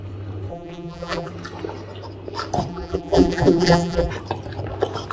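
Boston terrier snatching a piece of chicken off a fork and chewing it. A run of short wet snaps and smacks comes about three seconds in, with a few softer chews after.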